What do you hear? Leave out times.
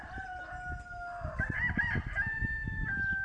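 Kencana rooster, a homegrown Ameraucana × Barred Rock cross, crowing.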